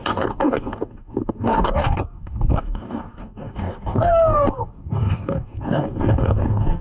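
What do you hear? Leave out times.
Footsteps crunching and scuffing through dry fallen leaves and twigs on a steep descent, with brush and gear rustling, as an irregular run of crackles.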